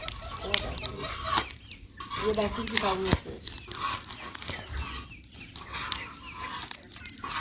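A hen clucking in short calls, with a few sharp clicks and scrapes of a metal spatula on an iron griddle pan.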